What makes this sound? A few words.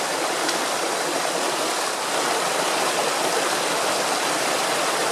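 stream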